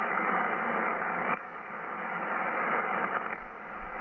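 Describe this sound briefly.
Hiss of atmospheric band noise from an Icom IC-7300 HF receiver on the 40-meter band in lower sideband, trimmed to the narrow voice passband of its filter.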